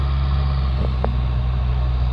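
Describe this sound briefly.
A steady, low mechanical drone, like distant machinery running without change, with a few faint clicks.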